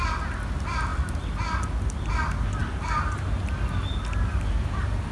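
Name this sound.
crow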